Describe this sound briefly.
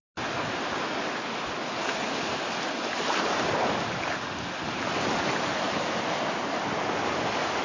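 Surf washing up the beach and swirling around small metal levee boxes: a steady rush of water that swells and ebbs.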